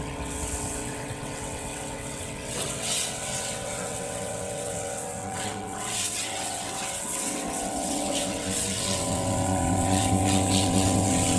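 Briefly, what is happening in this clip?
Self-service car wash machine's high-pressure pump running with a steady hum while the spray gun jets water onto a van's body.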